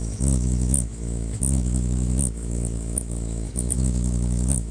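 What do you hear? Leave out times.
Hummingbird's wings humming as it hovers.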